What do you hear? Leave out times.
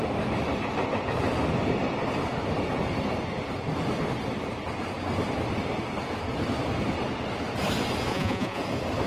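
A JR Freight container train hauled by an EF210 electric locomotive passing at speed.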